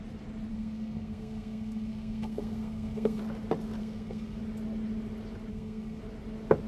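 Honeybees buzzing around an opened hive: a steady, even hum with a few light knocks from frames or the hive being handled, one about halfway through and two near the end.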